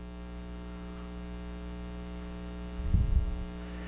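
Steady electrical mains hum in the recording, with a brief low rumble about three seconds in.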